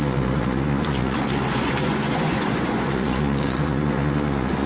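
Sport-fishing boat's engine running steadily, a low even hum with a few faint clicks over it.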